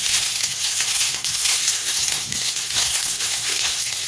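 Rice vermicelli and sliced meatballs frying in a wok over medium heat: a steady sizzling hiss with fine crackles.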